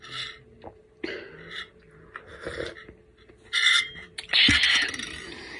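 Close-miked swallowing and gulping while drinking from a tumbler, a short gulp every half second to a second. About four and a half seconds in there is one loud knock, the tumbler being set down.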